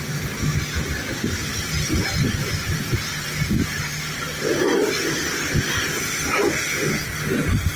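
Large boat-stacking forklift running, a steady low hum under a hiss, while it works a boat on its forks at the top of a storage rack.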